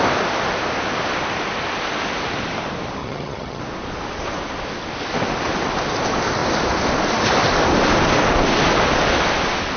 蒔裡海水浴場, Magong City - At the beach
At the beach, Windy, Sound of the waves
Zoom H6+Rode NT4